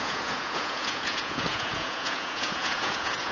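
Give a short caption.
HSP Brontosaurus radio-controlled monster truck driving across grass, its electric motor whining over the rustle of the tyres.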